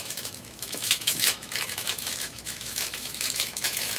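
Foil trading-card packs crinkling and rustling as they are pulled out of the hobby boxes and handled: a dense run of quick crackles, busiest from about a second in.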